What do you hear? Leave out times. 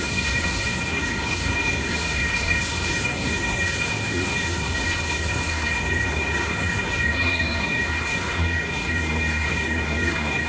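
A long freight train of loaded cars rolling past close by: steady rumble of the wheels on the rails with some clickety-clack over the joints, and a steady high-pitched whine on top.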